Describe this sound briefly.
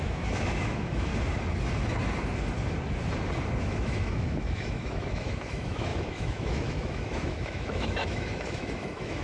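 Norfolk Southern double-stack intermodal freight train's well cars rolling past close by: a steady rumble and clatter of steel wheels on rail, with occasional sharper clacks.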